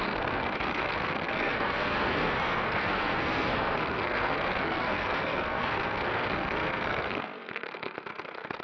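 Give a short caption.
Top Flite P-51 Mustang radio-control model's engine running on the ground at high throttle as a loud, even rush.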